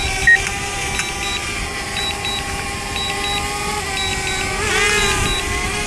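DJI Mavic Air quadcopter hovering close by, its propellers giving a steady whine that briefly rises and falls in pitch about four and a half seconds in. Two short loud beeps sound near the start.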